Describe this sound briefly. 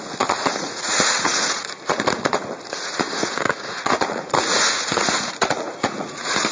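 Aerial fireworks display.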